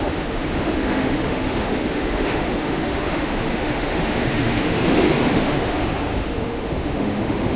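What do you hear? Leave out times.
Small ocean waves breaking and washing up over the sand at the water's edge.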